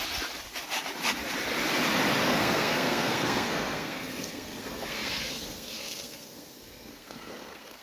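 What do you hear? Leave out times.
Small waves washing up a pebbly beach and drawing back, the surf swelling and fading several times.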